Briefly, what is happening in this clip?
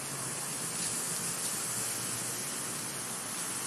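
Steady, even hiss, brightest in the high range, with no distinct events standing out.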